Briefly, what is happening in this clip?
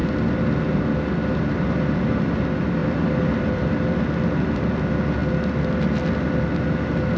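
Airbus A319 cabin noise in climb after takeoff, heard at a window seat beside the wing: a steady rush of engine and airflow noise with a few faint steady tones running through it.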